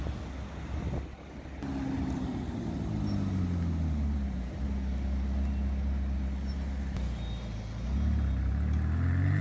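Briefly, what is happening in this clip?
Supercar engines in a run of short clips. A Mercedes SLS AMG V8 idles and is blipped several times, its revs rising and falling.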